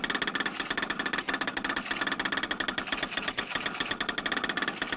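Creality Ender 3D printer running a print: its stepper motors whir and buzz in rapid, ever-changing pulses as the print head moves.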